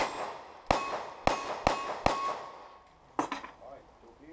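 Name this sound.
gunshot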